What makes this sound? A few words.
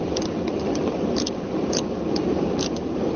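flip-segment display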